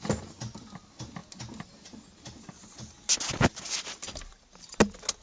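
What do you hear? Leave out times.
Scattered knocks, clicks and rattles of someone moving about in a vehicle's cab and handling the camera.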